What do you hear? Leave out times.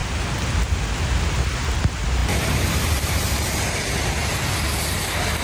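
Steady heavy rain falling on pavement and foliage.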